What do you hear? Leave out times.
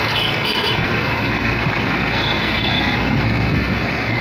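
Tracked excavator's diesel engine running steadily.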